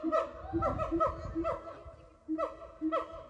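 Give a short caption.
Gibbons singing.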